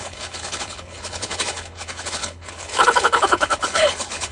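A paper fries bag holding fries and honey butter seasoning powder being shaken hard to coat the fries: a fast, rhythmic paper rustle with the fries knocking inside. About three seconds in, a brief laugh rises over it and is the loudest sound.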